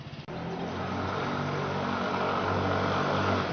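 Maxi-scooter engine running steadily under light throttle, a low even drone that eases off near the end.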